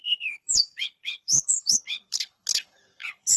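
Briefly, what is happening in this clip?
Male tledekan gunung (sulingan gunung) singing loud and clear without let-up: a rapid, varied stream of high chirps, quick trills and sweeping whistled notes, broken only by brief pauses.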